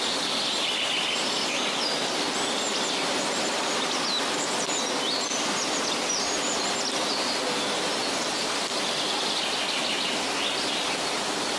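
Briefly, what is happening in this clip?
Forest ambience: a steady hiss, like wind through the trees.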